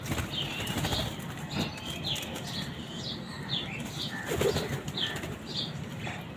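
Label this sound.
birds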